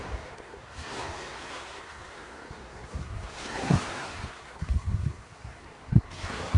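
Small waves washing onto a stony beach, the wash swelling and fading twice. Wind buffets the microphone in low rumbles during the second half.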